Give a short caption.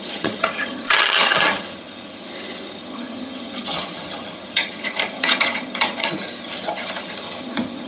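A belt sander and its wooden stand being handled.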